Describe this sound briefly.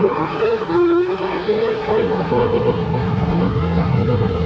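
Racing microcar engine idling.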